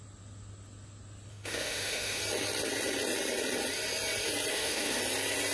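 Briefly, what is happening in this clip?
Cordless electric pole saw running in two long spells, its chain cutting through small branches, the motor pitch wavering as it takes load.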